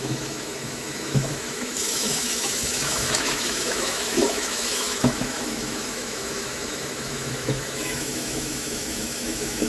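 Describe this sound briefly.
Kitchen tap running into a large plastic water jug as it is rinsed and filled.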